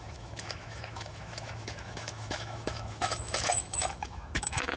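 Metal parts of a wheel bearing press kit (receiving cup, threaded rod, washers and nut) being handled and taken apart: a few sharp metallic clinks about two-thirds of the way in, one ringing briefly, then a short run of clinking and scraping near the end.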